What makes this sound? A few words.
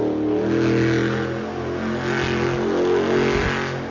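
monster truck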